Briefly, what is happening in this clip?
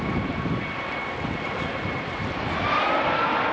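Airbus A330's twin turbofan engines at full display power as the airliner climbs steeply overhead: a steady jet rumble with a whining tone.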